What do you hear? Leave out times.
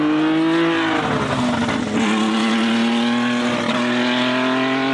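Renault RS10's 1.5-litre Gordini-Renault twin-turbo V6 racing engine accelerating hard, its pitch climbing through each gear and dropping sharply at every upshift, repeated over several runs.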